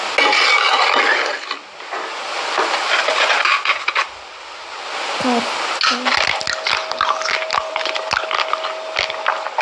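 Gritty scraping and crunching with many sharp clicks: wet cement and brick chunks being stirred and scooped by hand on a ceramic plate. A faint steady tone runs behind it in the second half.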